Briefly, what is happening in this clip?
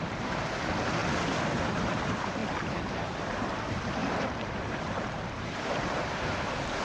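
Small surf washing onto a shallow beach, mixed with wind buffeting the microphone.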